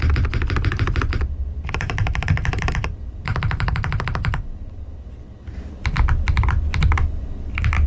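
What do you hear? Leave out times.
Typing on a mechanical keyboard fitted with lubed Holy Panda V1 tactile switches.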